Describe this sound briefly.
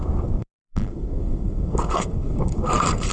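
A shoe crushing a plastic toothpaste tube on a hard floor, making irregular crunching and crinkling scrunches as the tube is flattened and the paste squeezed out.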